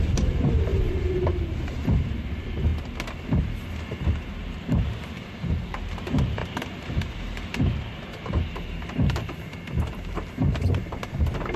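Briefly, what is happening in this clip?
Car cabin noise while driving on a wet road: a steady low rumble of engine and tyres on wet pavement. It fades as the car slows to a stop.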